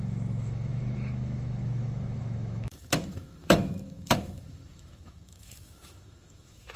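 Kubota tractor's diesel engine idling with a steady low hum, which stops abruptly about two and a half seconds in. Three sharp knocks follow, about half a second apart.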